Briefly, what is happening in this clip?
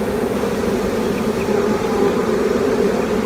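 Honeybees buzzing around an open hive: a steady, even, low hum from many bees.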